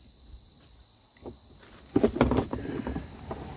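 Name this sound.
handled objects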